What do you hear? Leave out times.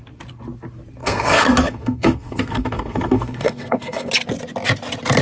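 Paperboard box of a reusable tumbler being opened by hand.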